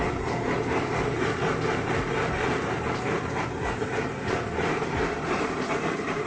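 Handheld butane blowtorch running with a steady hiss, its flame played over a split beef marrow bone.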